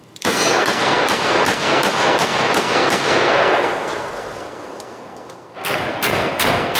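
Smith & Wesson Performance Center 327 TRR8 .357 Magnum revolver firing eight quick shots of Double Tap 125-grain jacketed hollow-point ammunition, about three a second, emptying its eight-shot cylinder. A long echo trails off after the string. About five and a half seconds in, another rapid string of revolver shots begins.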